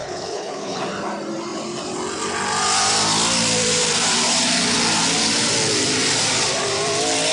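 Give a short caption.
A pack of Late Model Sportsman stock cars with V8 engines racing around the oval at full throttle, engine notes sliding up and down as the cars pass.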